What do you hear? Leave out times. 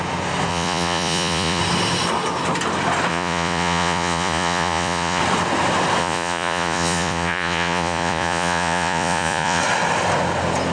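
Caterpillar 336E LN tracked excavator with a demolition shear working a concrete rubble pile: its diesel engine runs steadily under load, with scattered clanks and crunches of broken concrete and steel, a few sharper knocks among them.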